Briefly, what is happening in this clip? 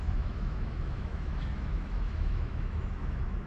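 Steady low outdoor background rumble with no distinct event in it.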